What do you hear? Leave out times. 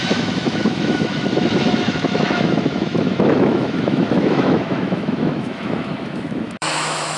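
Jet airliner engines.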